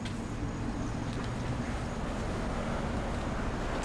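Steady outdoor background rumble like road traffic, with a faint low hum and a few light clicks.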